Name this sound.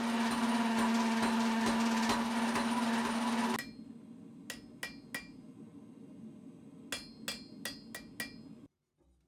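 power hammer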